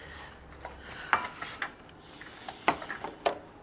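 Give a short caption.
A run of sharp knocks and clicks.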